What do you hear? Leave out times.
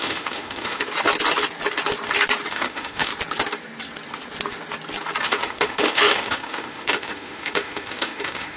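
Hands dismantling a slim laptop optical drive on a wooden bench: a small screwdriver turning its screws, and the thin sheet-metal cover and parts being lifted and set down. The result is a steady stream of irregular small clicks, taps and scrapes.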